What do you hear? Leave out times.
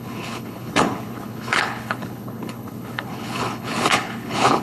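Irregular plastic clicks, taps and knocks as the recoil starter housing of a Stihl FS 56 RC trimmer is handled, seated onto the engine and screwed down.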